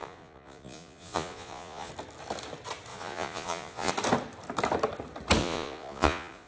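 Rigid clear plastic packaging clicking and crackling as it is handled and pried open, with irregular sharp snaps that are loudest in the second half.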